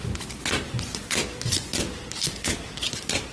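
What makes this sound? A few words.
trading cards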